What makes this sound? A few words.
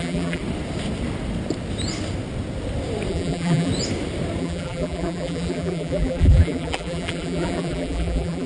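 bird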